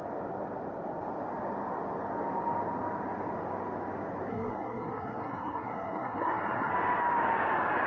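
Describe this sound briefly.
Jet engines of a landing Air Transat Airbus A330 twinjet.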